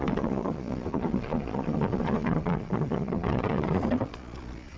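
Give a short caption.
Mountain bike rattling over a rough, rooty trail: a dense clatter from the tyres, chain and frame, mixed with wind buffeting the camera microphone.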